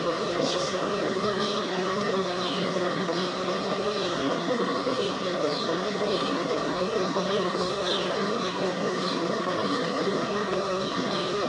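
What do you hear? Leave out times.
Industrial sewing machine's motor running idle with a steady electric hum, not stitching.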